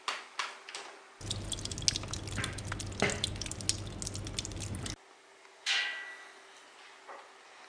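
Water dripping off a soaking-wet person onto a tile floor. There are a few separate drops at first, then a dense patter of drips for about four seconds.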